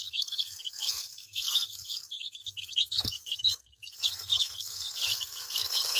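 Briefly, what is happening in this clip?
A crowd of desi chicks peeping nonstop, many high chirps overlapping.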